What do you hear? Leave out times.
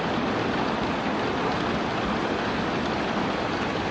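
Steady rain: a dense, even hiss with no single drops, thunder or gusts standing out.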